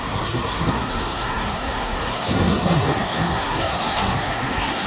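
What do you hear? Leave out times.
Steam locomotive running.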